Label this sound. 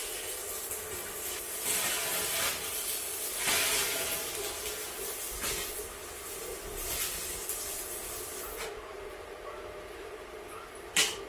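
welding arc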